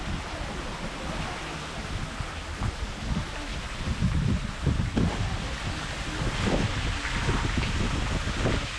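Wind buffeting the camera's microphone: a low, uneven rumble that swells and dips throughout.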